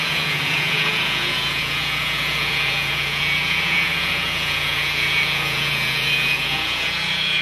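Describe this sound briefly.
Lucas Mill portable swing-blade sawmill running, its engine-driven circular blade cutting through a large beech log.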